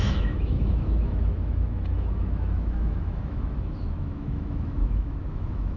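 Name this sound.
drone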